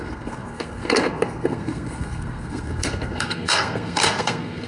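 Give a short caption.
Irregular metallic clicks and clinks of a screwdriver working the strap and nut that hold an air conditioner condenser's dual run capacitor, as the capacitor is freed and lifted out of its bracket.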